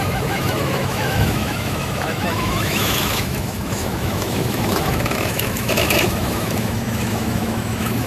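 Electric motor and gearbox of an RC crawler truck whirring in short bursts as it crawls over rock, over a steady low hum. One burst rises in pitch about two and a half seconds in, and there is a brighter burst about five and a half seconds in.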